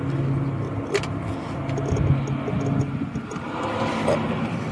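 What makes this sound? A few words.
injection pump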